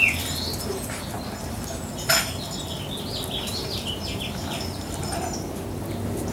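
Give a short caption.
Yellow Labrador retriever puppies giving high, squeaky squeals and yips as they play-wrestle.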